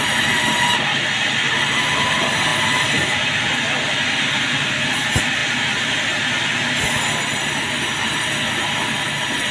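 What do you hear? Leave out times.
Band sawmill running steadily while sawing white meranti into boards: a constant, even machine noise with a faint steady whine from the saw.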